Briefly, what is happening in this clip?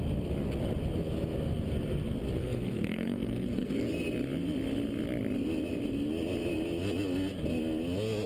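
Motocross bike's engine at racing speed, its pitch rising and falling again and again as the throttle is opened and shut and the gears change, heard from a camera mounted on the bike.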